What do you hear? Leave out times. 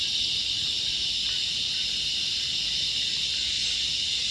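Dense insect chorus: a steady, high-pitched drone of many insects at several layered pitches, holding without a break.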